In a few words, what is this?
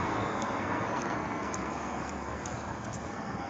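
traffic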